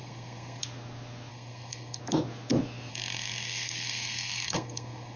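Scattered small mechanical clicks from watch movement parts and tools being fitted, over a low steady hum. A soft hiss comes in around the middle for about a second and a half.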